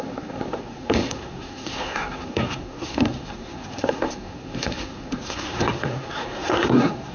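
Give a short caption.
Cardboard smartphone box being handled and opened by hand: irregular scrapes, taps and rustles of card and paper.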